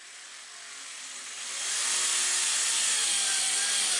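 Cordless drill driving a screw through a nylon strap and washer into the plastic wall of a cooler, the screw cutting a new hole. The motor whine builds over the first two seconds, then runs steadily with its pitch wavering slightly under load.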